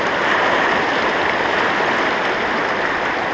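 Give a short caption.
Fast mountain river rushing over rocks through whitewater riffles, a steady loud rush of water.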